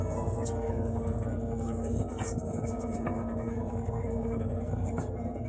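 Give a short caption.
Fishing boat's engine running steadily, a constant hum at one even pitch over a low rumble.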